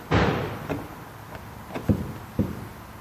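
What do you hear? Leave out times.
A few sharp clicks and knocks of a plastic trim tool and hands working at a car's fuel-door housing, prying to release a hidden retaining clip.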